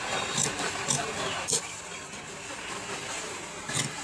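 Large steel tailor's shears cutting through suiting fabric: a few separate crisp snips of the blades closing, the loudest a little under two seconds in, then a quieter stretch before another snip near the end.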